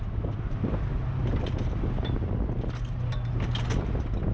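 A vehicle driving on a road: a steady low engine and tyre rumble with a constant hum, some wind, and scattered light clicks and rattles.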